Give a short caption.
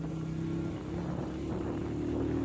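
Motorcycle engine running under load while climbing a hill.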